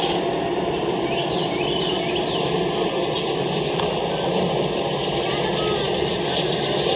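Steady background hiss with a few faint, high, chirp-like calls about a second or two in.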